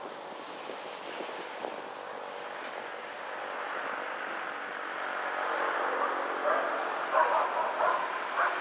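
Car driving slowly along a street, a steady road and engine noise. In the second half, a run of short, sharp calls stands out several times over it.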